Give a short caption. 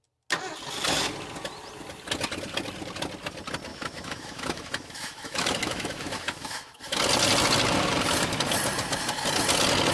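1968 Ford F350's 360 cubic-inch FE V8 starting on gasoline poured into the intake.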